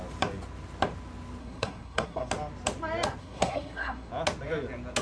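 A Chinese cleaver chopping braised goose on a round wooden chopping block: about ten sharp chops at uneven intervals as the goose is sliced into pieces.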